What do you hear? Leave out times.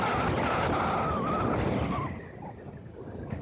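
Wind rushing over the microphone of a moving motorcycle, mixed with engine and road noise.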